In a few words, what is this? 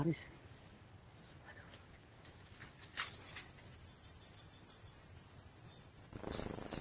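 insects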